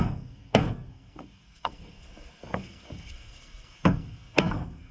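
A series of about nine sharp hammer taps in irregular groups, driving a corroded bearing down off a marine diesel fresh water pump shaft that is supported on wooden blocks.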